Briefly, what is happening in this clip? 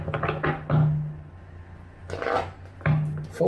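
A deck of tarot cards shuffled by hand in several separate bursts of cards sliding and slapping together, with short pauses between them.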